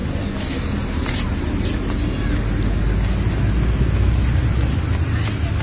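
Open-air ambience of a sports ground: a low rumble of wind on the microphone that swells in the middle, with faint distant voices and a few light clicks.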